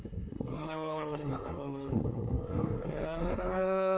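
Two long, low-pitched calls, each held at a nearly steady pitch; the second is longer, rising slightly and then falling away.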